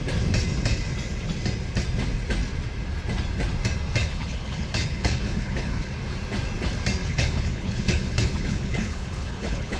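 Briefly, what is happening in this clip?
ChME3 shunting diesel locomotive approaching and passing.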